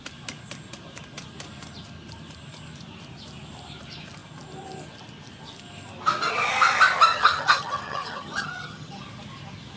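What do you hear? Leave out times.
Birds calling in the background: several short calls.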